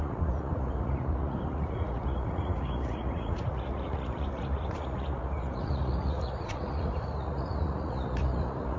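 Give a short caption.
Small songbirds singing in quick, repeated chirping trills over a steady low background rumble.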